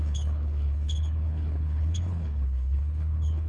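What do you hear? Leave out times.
Jeep Wrangler engine running at low revs while crawling off-road.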